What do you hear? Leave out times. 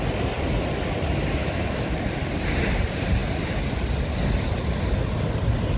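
Ocean surf breaking on rock shelves and the shore, a continuous wash that swells and eases, with wind buffeting the microphone.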